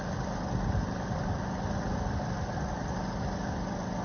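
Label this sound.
engine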